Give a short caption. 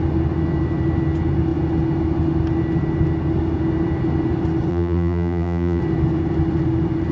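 Cabin noise of a Boeing 737-800 in flight: the steady drone of its CFM56-7B turbofan engines with a strong even hum, heard through the cabin wall.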